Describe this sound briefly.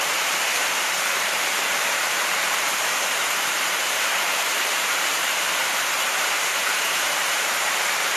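Heavy rain falling steadily on a gravel yard and tree leaves, a dense even hiss with no letup.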